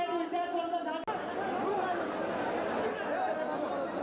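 Several people talking at once in a crowded hall, with a man's voice speaking over the chatter. There is a brief click and drop in sound just over a second in.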